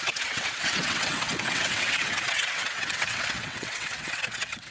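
Järvinen cross-country skis sliding and scraping over crusted, icy snow: a steady hiss broken by scattered clicks and light knocks, fading near the end.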